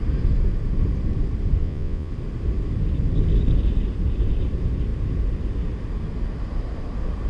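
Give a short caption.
Wind rushing over a head-mounted GoPro's microphone while riding a bicycle, a steady low rumble.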